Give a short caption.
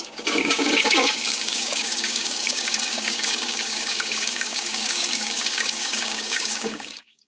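Urinal flushing.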